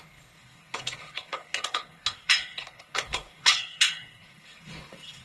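Irregular metallic clicks and clinks of hand tools working on a motorcycle's rear chain adjusters, a few of them ringing briefly about halfway through.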